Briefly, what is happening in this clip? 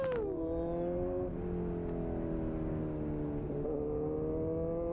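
Kawasaki Z900 inline-four engine running under way.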